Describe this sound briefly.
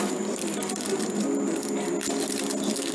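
Small clear plastic packet crinkling and rustling in the fingers as it is handled and opened, with many small irregular clicks and crackles.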